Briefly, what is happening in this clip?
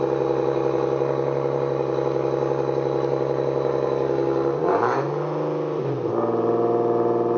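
A couple of clicks.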